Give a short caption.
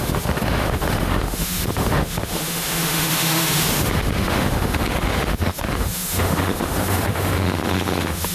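Quadcopter's electric motors and propellers humming, heard from a camera mounted on the craft, their pitch shifting as it manoeuvres. Heavy wind buffeting on the microphone runs over it.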